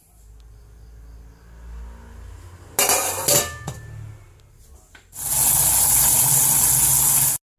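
Dishes being handled: two sharp clinks of china about two and a half seconds in, then a loud steady rushing noise for about two seconds that cuts off abruptly.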